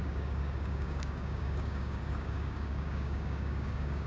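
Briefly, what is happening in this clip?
A steady low hum of a fan or motor running without change, with a few faint clicks from small tools and parts being handled on the bench.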